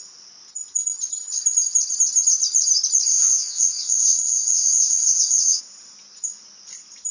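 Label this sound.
songbird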